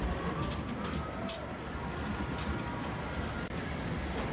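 Amusement-ride vehicle rolling along its track: a steady rumble with a few brief rattles and clicks in the first second or so.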